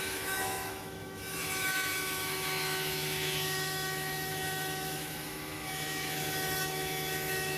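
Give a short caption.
Spindle moulder (wood shaper) running with a steady whine while a board is fed by hand along its fence past the cutter, which shapes the board's edge. The sound dips briefly a few times.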